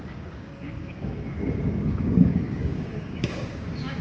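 Low rumbling noise on the handheld camera's microphone, swelling in the middle, with one sharp click about three and a half seconds in.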